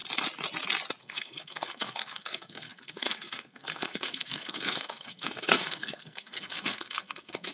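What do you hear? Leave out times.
Thin clear plastic wrapper crinkling as hands pull and peel it off a megaminx puzzle.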